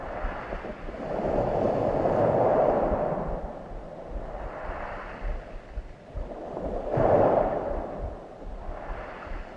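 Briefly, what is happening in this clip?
Small waves breaking and washing over a shingle beach.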